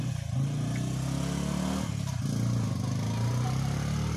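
Motorcycle engine running, a steady low drone whose pitch shifts slightly.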